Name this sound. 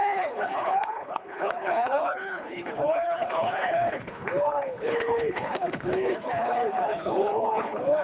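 crowd voices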